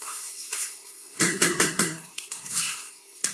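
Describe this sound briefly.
Spatula scraping and clacking against a frying pan as shredded potatoes are stirred and tossed, irregular knocks over a steady sizzle.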